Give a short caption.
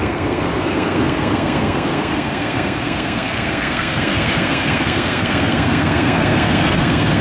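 Sea waves breaking and washing on a beach, with slow swells in loudness as the surf rises and falls, and wind buffeting the microphone.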